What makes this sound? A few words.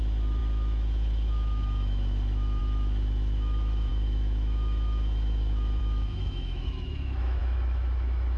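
diesel truck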